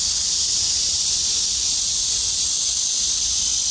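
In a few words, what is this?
cicada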